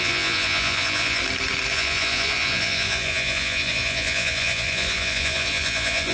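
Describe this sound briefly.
Miniature toy blender's tiny electric motor running steadily, a high buzzing whir with a fast rattle, as it blends tomato soup.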